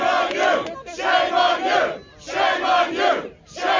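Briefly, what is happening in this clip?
A crowd of protesters shouting a short chant over and over in unison.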